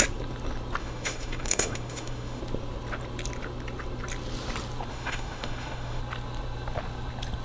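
Close-miked eating of thick noodles: scattered wet clicks and smacks of chewing and biting, with a short slurp near the middle.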